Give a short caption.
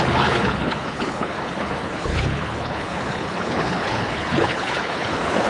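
Small sea waves washing against a rocky shore, with wind gusting on the microphone.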